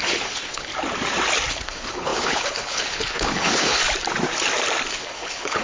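Water splashing and sloshing in shallow water, irregular, with a sharper splash about three and a half seconds in.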